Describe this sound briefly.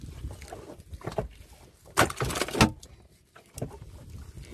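Irregular splashing and knocks of water and gear while a fishing net is hauled and checked, over a low rumble.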